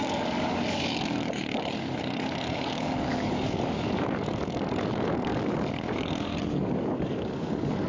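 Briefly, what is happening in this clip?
Suzuki ATV engine revving up and down as the quad drives and slides on snow, its pitch rising and falling with the throttle.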